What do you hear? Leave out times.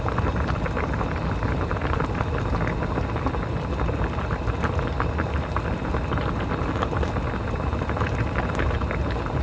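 Spicy dumpling stew boiling hard in an aluminium saucepan, a steady bubbling with a constant crackle of popping bubbles.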